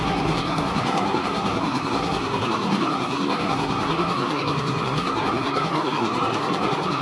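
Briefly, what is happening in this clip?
Engine of a wheeled concrete mixer-and-hoist machine running steadily under load.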